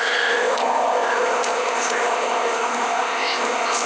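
A steady, even machine hum with a constant whine-like pitch and no change in speed, with a couple of faint clicks about two seconds in.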